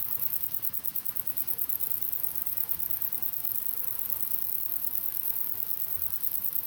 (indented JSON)
{
  "title": "Poznan, Morasko, field road - panned crickets",
  "date": "2013-07-05 16:25:00",
  "description": "crickets on both sides of the field road make a great panned chirp, oscillating in unison. Headphones suggested for this one.",
  "latitude": "52.47",
  "longitude": "16.90",
  "altitude": "101",
  "timezone": "Europe/Warsaw"
}